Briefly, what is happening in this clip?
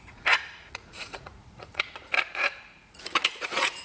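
Irregular clinks, clacks and scrapes of a power steering pump and its 3D-printed plastic mounting brackets being unbolted with a hand tool and pulled apart by hand, with a few sharp knocks.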